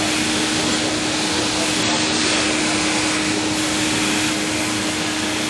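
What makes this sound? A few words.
workshop machinery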